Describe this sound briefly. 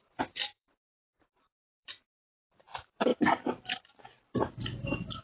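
Close-miked chewing of fish and rice, with wet mouth clicks and lip smacks.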